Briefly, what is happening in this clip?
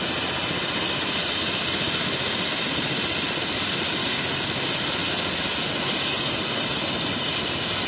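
Bell 429 helicopter's twin turboshaft engines and main rotor running steadily while parked on the ground: a constant high-pitched turbine whine over a broad rush of noise.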